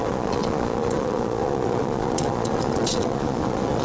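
A few light, short clicks from .22 LR rounds being loaded into a pistol magazine, most of them bunched a little past halfway, over a steady background hum.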